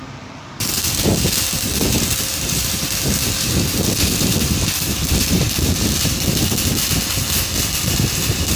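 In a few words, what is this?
welding arc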